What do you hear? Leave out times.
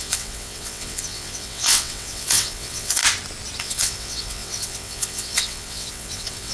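Open wood fire burning with a few sharp, loud pops.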